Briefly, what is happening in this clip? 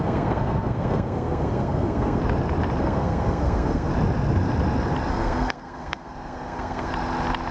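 Powered hang glider trike landing and rolling out on grass: loud steady engine and airflow noise.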